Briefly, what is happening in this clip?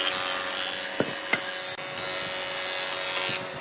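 Wood lathe running, its motor hum steady under the scraping of a turning tool cutting into the spinning wood.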